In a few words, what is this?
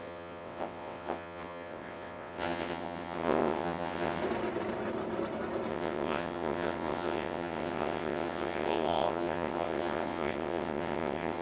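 engine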